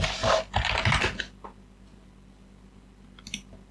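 A quick, quiet run of typing on a computer keyboard in the first second and a half, followed by a few faint clicks near the end.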